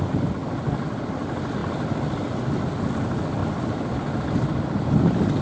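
Wind buffeting the microphone over the rush of surf, with a stronger gust about five seconds in.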